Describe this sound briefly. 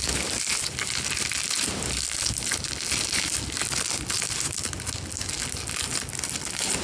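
Foam-bead slime being kneaded, squeezed and stretched by hand, giving a dense run of sticky crackling and popping.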